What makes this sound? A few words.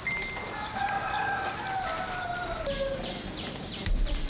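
insects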